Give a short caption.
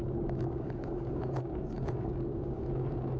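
Gravel bike rolling fast on a gravel road, heard through a camera mounted on the bike: a steady rumble from the tyres and the rattling frame, with scattered sharp ticks of gravel.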